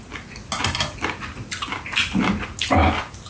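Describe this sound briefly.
Eating sounds: metal chopsticks clicking against a metal ramen pot, with three noisy slurps of hot instant noodles and chewing in between.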